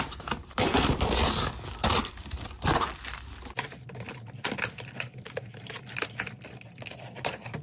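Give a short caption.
Clear plastic wrap being torn and peeled off a box of candy canes, crinkling and crackling irregularly.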